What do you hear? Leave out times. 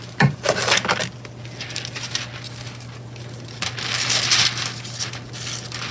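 Thin metallic hot-foiling transfer foil crinkling and rustling in short irregular bursts as it is handled and cut from a roll with scissors.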